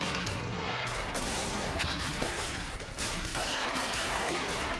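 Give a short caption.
Heavy, continuous gunfire from many rifles, shots overlapping without a break, as in a pitched battle.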